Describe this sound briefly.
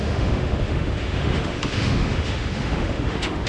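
Wind buffeting the microphone over the rush of water along the hull of a Sun Odyssey 40 sailing yacht under sail.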